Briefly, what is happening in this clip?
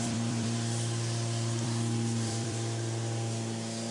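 A motor running with a steady, even hum, most likely the carpet-cleaning machine.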